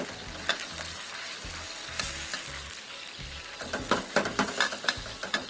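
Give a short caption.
Beef strips sizzling in hot oil in a wok, with a metal wok spatula scraping and clinking against the pan as they are stirred.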